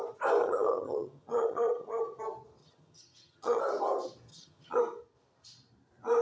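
Dog barking: several loud barks in short bursts with pauses between, including a quick run of barks about one and a half seconds in.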